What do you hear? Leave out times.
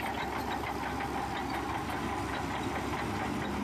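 Shantui DH17C2 bulldozer's diesel engine running steadily under work with a dense, rapid rattle.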